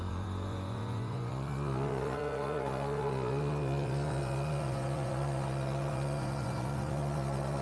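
Hero Splendor motorcycle's single-cylinder engine revving up over about two seconds, then held steady at high revs, while the bike is bogged down in mud and grass.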